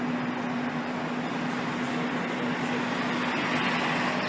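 A fire engine's diesel engine running with a steady hum as the rig pulls out of the firehouse, over a haze of street noise.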